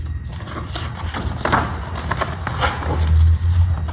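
Pages of a hardcover picture book being turned and a large fold-out page opened out: soft paper rustling and crinkling with a few light taps and scrapes.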